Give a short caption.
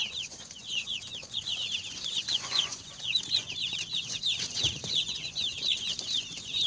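A brood of young broiler chicks peeping: many high, overlapping chirps going on without a break.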